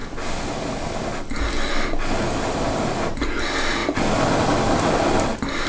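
Someone blowing hard on smouldering campfire embers to get the flames going: a series of breathy blows of a second or so each, with short breaks for breath between them.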